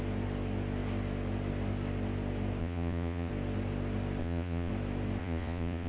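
Steady low electrical hum, faint and even throughout, with no stitching heard.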